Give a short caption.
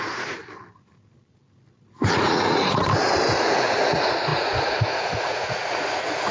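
A man's slow, deep breathing in a breathing exercise.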